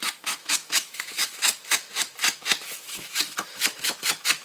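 Rapid rhythmic rubbing strokes, about four to five a second, of an ink applicator being swiped along the edges of a folded paper envelope.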